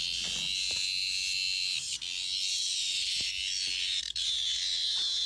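Cicadas buzzing: a loud, steady, shrill high drone that breaks off briefly about two and four seconds in.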